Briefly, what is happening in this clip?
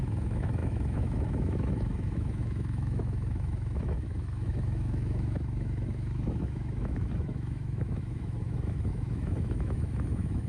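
Motorcycle engine running steadily while riding along, heard from the rider's seat.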